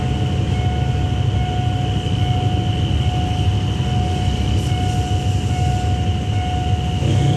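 Passenger train coaches rolling past on the track with a steady low rumble. Over it run a steady high whine and a faint repeating beep from the level-crossing warning signal.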